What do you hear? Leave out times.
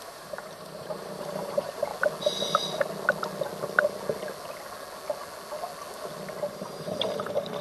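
Scuba diver breathing through a regulator underwater.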